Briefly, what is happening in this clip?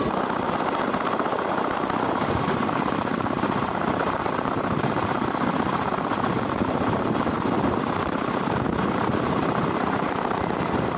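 Military helicopter noise.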